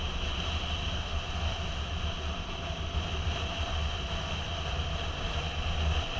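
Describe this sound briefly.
Motorcycle riding along a road, heard from the rider's camera: a steady engine drone under strong wind rush on the microphone.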